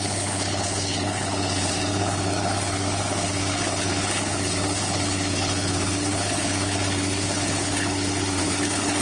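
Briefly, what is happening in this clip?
Claas Axion tractor's six-cylinder diesel with a straight-pipe exhaust, running steadily under load while pulling a cultivator.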